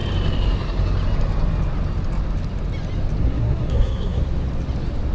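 Steady low outdoor rumble of wind and surf on an open beach, with a gull's faint falling call near the start and a few short high chirps about three and a half seconds in.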